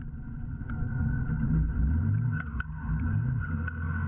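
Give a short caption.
Lexus GS300 drift car's 3.0-litre straight-six engine revving up and down repeatedly under hard driving, heard from inside the stripped-out cabin.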